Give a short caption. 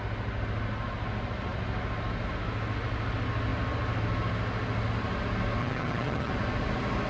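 Class 66 diesel locomotive's two-stroke V12 engine running as it approaches, a deep hum with a steady higher drone, growing gradually louder.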